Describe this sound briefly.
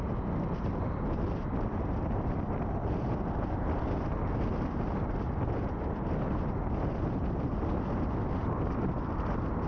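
Steady road noise of a car driving along a highway: tyres on the road and wind rushing past, even and unchanging.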